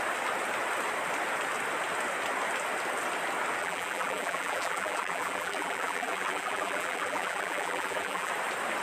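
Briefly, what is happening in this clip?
Steady rain falling, an even hiss with no let-up, with now and then a single louder drop ticking out of it.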